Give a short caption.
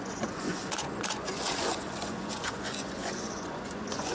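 Steel masonry trowel scraping and spreading cement mortar along the top of a concrete block wall, with a wooden float worked against the wall face: irregular scrapes and clicks over a faint steady hum.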